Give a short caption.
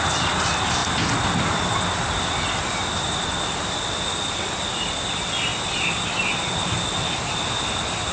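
Insects trilling steadily at a high pitch.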